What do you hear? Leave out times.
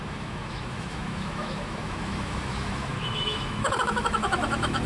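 Outdoor background of a low, steady rumble like distant road traffic.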